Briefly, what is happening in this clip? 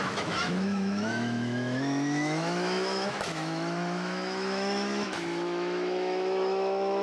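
Race car engines at full load. First a BMW saloon race car accelerates away through several upshifts, its pitch climbing and dropping at each shift.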